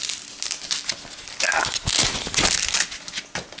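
Rustling and handling of a fabric light bag as an LED light bar is taken out of it, with one loud, short rasping noise about two seconds in.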